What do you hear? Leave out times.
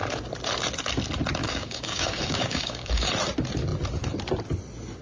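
A foil trading-card pack being torn open: a run of crackling, crinkling wrapper sounds.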